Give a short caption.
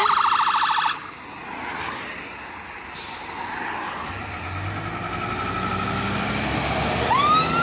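Fire engine turning out.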